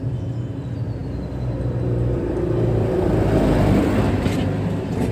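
A motor vehicle passing by: a low engine hum swells to a peak about three and a half seconds in, then fades.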